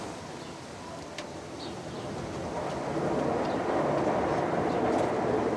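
Noise of a passing vehicle, a steady rush with no clear pitch that builds from about one and a half seconds in and then holds, with a faint click about a second in.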